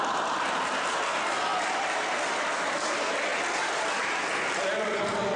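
Audience applauding, a steady wash of clapping with many voices mixed in.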